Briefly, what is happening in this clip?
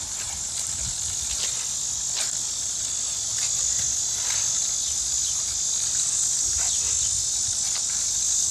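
Steady high-pitched drone of summer insects in the trees, with a few faint irregular clicks underneath.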